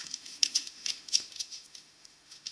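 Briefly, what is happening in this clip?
Shiba Inu puppies' claws and paws pattering on a hard floor.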